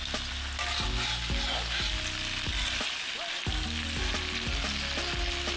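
A metal slotted spatula scraping and stirring palm weevil larvae in a steel wok, with repeated short scrapes over a steady light sizzle from a little oil on low heat.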